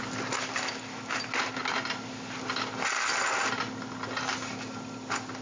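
Brass cartridge cases clinking and rattling together in a sifter as it is shaken to separate them from corn cob tumbling media. There are scattered single clinks, then one loud burst of rattling about three seconds in.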